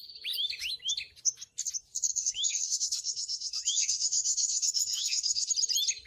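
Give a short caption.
Bird-lure recording of small songbirds calling in combination.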